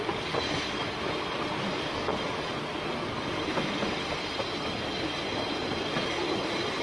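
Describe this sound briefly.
Little Yellow Train's metre-gauge electric carriages running, heard from an open window: a steady running noise of wheels on the track.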